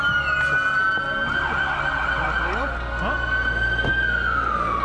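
Police car siren wailing: a long tone held high, then sliding slowly down near the end, over a steady low vehicle rumble.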